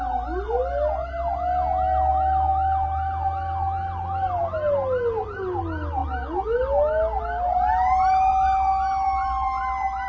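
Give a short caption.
Several emergency sirens wailing at once, heard from inside a moving fire truck's cab.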